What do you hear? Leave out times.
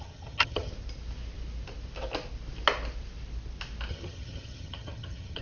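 Irregular light clicks and taps from gloved hands handling parts on a motorcycle.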